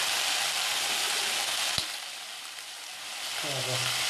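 Sliced onions and green onion leaves sizzling steadily in hot oil in a wok. There is a sharp knock about two seconds in, and the sizzle quietens for a moment before building back up.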